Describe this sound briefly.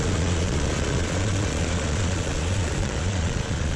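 A 2018 Toyota Tacoma's engine idling steadily, close by, with an even low rumble.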